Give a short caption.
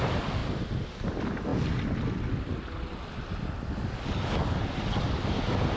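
Waves breaking and washing up a sandy surf beach, with wind buffeting the microphone and a low rolling rumble that swells and eases.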